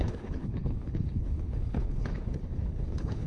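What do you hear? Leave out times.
Wind buffeting the camera microphone over the constant rattle and clatter of an electric mountain bike and its tyres running fast over rocky, gravelly singletrack, with many small knocks from the trail.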